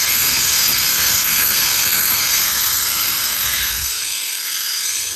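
Pressurised nitrogen hissing out of a heat pump's refrigerant circuit as the test charge is vented, steady at first and tapering off near the end as the pressure falls.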